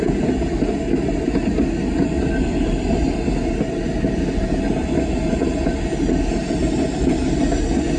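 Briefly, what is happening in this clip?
Small steam locomotive under way, heard from its cab: a steady rumble of the train rolling, with irregular clicks and knocks from the wheels and running gear and a hiss of steam.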